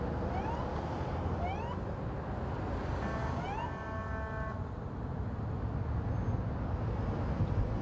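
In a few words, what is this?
siren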